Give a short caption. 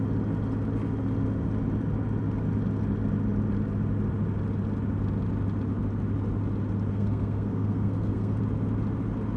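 A car driving at steady speed, heard from inside the cabin.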